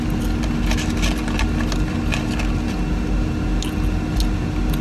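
Steady low hum of a running car, heard inside the cabin. Over it come scattered small clicks and crunches of someone eating French fries.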